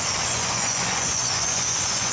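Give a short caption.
Huge flock of blackbirds passing overhead: thousands of calls blending into one steady, high-pitched chattering din.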